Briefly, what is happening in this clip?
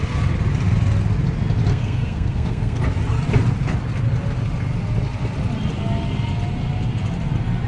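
Steady low rumble of road and wind noise from riding in an open-sided rickshaw through town traffic.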